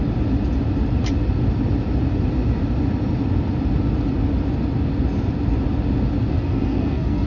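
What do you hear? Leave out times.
Steady roar of an Airbus A321's engines and airflow, heard inside the passenger cabin during the descent to land.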